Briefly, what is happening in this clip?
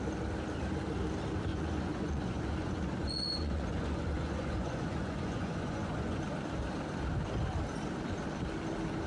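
Small diesel locomotive's engine idling steadily, a low hum with a faint steady tone.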